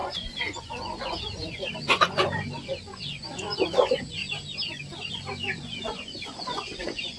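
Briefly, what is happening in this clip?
A flock of Indonesian native kampung chickens clucking continuously as they feed, with a few sharp knocks scattered through.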